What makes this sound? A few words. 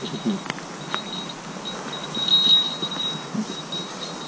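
bell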